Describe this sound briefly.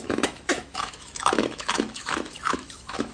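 A block of ice in a clear plastic bag being squeezed and broken by hand.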